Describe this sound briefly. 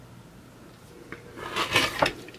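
Rotary cutter blade rolling through fabric ribbon on a cutting mat: a few rasping cuts.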